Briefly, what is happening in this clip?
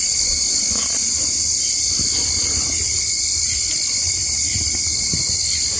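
A steady nighttime chorus of crickets and other insects trilling on several high pitches.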